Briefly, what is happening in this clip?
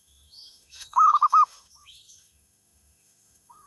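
Zebra doves (perkutut) cooing.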